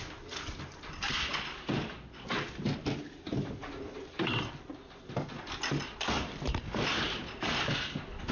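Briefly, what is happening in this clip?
A run of irregular knocks and thumps, most likely sheep and their hooves clattering against a livestock trailer as ewes are loaded into it. A low rumble runs underneath.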